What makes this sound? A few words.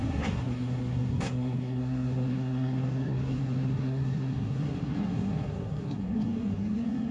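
vehicle engine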